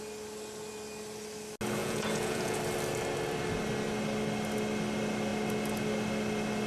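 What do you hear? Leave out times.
Crankshaft grinder running with a steady hum.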